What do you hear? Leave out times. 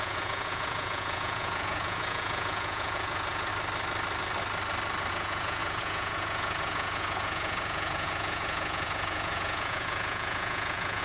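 Engine of the machine working the MOLE tree transplanter, running steadily.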